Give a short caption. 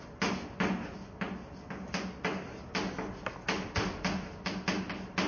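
Chalk tapping and scratching on a blackboard as formulas are written.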